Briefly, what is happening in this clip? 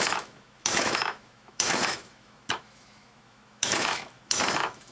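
Hammer blows on a metal punch, driving the copper winding out of a microwave oven transformer's steel core held in a bench vise.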